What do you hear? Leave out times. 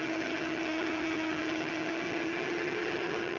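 Yamaha sportbike's inline-four engine pulling hard under way, with a steady rush of wind noise.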